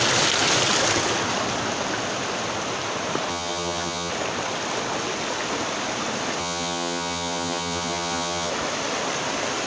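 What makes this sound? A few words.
stream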